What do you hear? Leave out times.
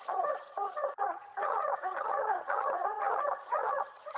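A pack of bear hounds baying and barking over one another without a break, some long drawn-out bawls mixed with many short chop barks: hounds barking treed at the base of the trees, the sign of a treed bear.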